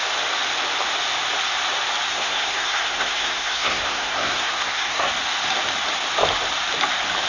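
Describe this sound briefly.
Shredded-potato balls deep-frying in a pan of hot oil.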